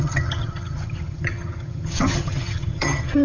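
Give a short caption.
Metal spoons clinking and scraping against ceramic soup bowls, with close-up sounds of borscht being sipped and chewed.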